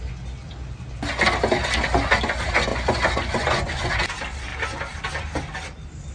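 Wooden spoon stirring thin batter briskly in a large metal bowl, a quick run of clicks and scrapes against the bowl. It starts about a second in and stops about five and a half seconds in.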